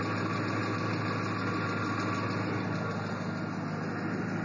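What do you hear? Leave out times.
2004 Ford F-150's 5.4-litre three-valve V8 idling steadily with a fast, regular tick. The tick is still there after a new VCT solenoid was fitted.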